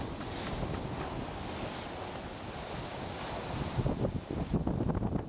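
Strong wind buffeting the microphone over the rush of breaking waves along a sailing yacht's hull in rough seas. About three and a half seconds in, the buffeting grows louder and choppier.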